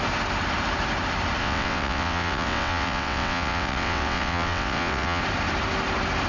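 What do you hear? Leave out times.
Steady mechanical hum and noise of an EF81 electric locomotive running slowly on its own, without a train.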